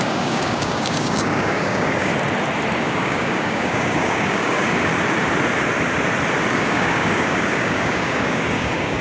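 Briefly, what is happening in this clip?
Steady rushing of a waterfall, an even roar of falling water.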